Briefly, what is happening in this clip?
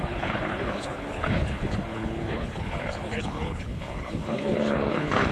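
Rally car engines heard at a distance across a valley, rising and falling as the cars accelerate and lift off along the stage.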